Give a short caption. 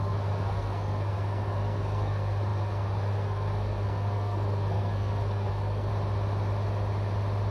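Diesel engine of a crawler-mounted railway track-laying machine running steadily, a constant low hum with no change in speed.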